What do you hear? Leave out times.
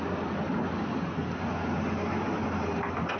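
Tata Hitachi tracked excavator's diesel engine running steadily under load while its steel bucket scrapes and clatters through broken quarry rock, stones knocking against each other.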